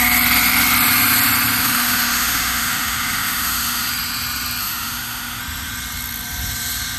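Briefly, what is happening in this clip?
Radio-controlled 800-size EC130 scale model helicopter in flight, its rotor and drive making a steady whine.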